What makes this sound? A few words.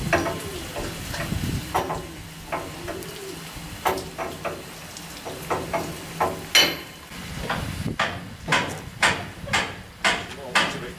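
metal clanking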